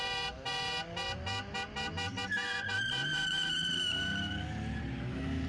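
A car horn honks in quick repeated beeps over revving car engines. About two and a half seconds in, a tyre squeals high and steady for around two seconds, slowly falling in pitch, as a car is swung hard through a turn.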